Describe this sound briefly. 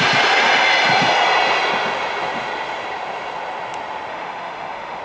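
The last coaches of a passenger train rolling past on the rails.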